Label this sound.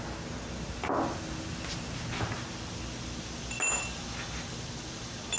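glass jar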